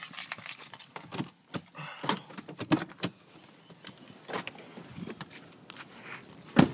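Keys jangling and small clicks and knocks as a driver gets out of a parked car, then a car door shutting with one loud thud about six and a half seconds in.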